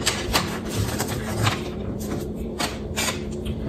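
Sealed wrapper pouch of a BinaxNOW antigen test card being torn open and unwrapped by hand: faint, scattered crinkles and rustles of the packaging.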